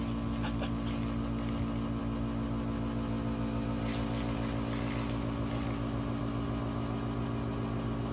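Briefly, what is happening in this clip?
R-410A air-conditioning system running with a steady motor hum and drone from its compressor and fan. The system is overcharged, has non-condensables and a restriction, and runs on high head pressure.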